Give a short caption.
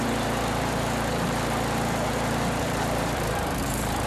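Single-cylinder 8 hp Tecumseh engine on a Toro 828LE snowblower running steadily at full throttle while the main jet mixture screw on its carburetor is turned to tune the fuel mixture.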